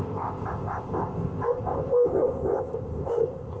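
Dog barking repeatedly, about a dozen short barks, three or four a second.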